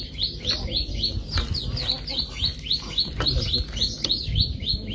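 A bird chirping rapidly and over and over, with short high notes that slide downward at about four a second.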